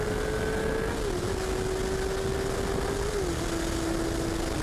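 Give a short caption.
Yamaha R1 sportbike's inline-four engine accelerating hard through the gears from the rider's seat: the pitch climbs in steps, dipping briefly at each upshift.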